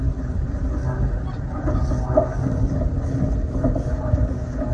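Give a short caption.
Wind buffeting the microphone outdoors, a steady low rumble.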